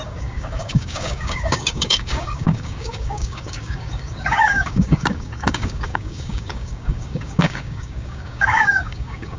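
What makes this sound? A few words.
tool parts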